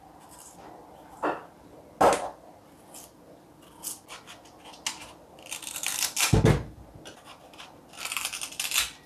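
A small knife paring the skin off a guava in short scraping strokes, with a sharp knock about two seconds in. Past the middle the knife cuts through the fruit with a crisp crunch and a thud onto the cutting board, the loudest moment, then more crunching cuts.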